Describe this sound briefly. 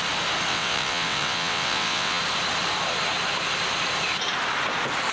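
A large pickup truck's engine running steadily at idle: a low drone under a loud, even rushing noise.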